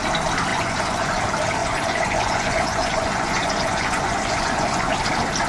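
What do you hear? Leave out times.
Steady rush and trickle of water circulating through a fish-rearing tank.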